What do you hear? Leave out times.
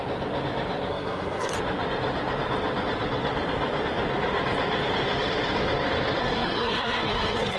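Narrow-gauge K-28 class 2-8-2 steam locomotive working a passenger train.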